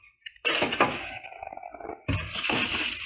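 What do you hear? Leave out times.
Plastic wrapping and bags crinkling while styrofoam packing and cardboard are handled during the unboxing of a printer. It comes in bursts with a few short pauses.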